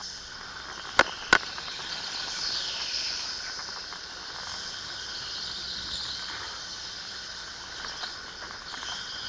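Electric go-kart running at speed on track: a steady high-pitched whine from its electric drive. Two sharp clicks come close together about a second in.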